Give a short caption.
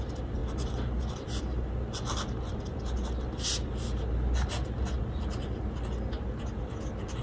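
Fine steel nib of a Lamy AL-Star fountain pen scratching lightly over paper as words and wavy lines are written, in short strokes with small ticks between them.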